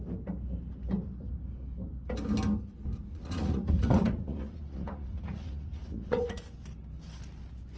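Irregular metallic scraping, rattling and knocks from the old exhaust muffler and pipe being shifted and a ratchet tie-down strap being handled, with a sharp knock a little past halfway.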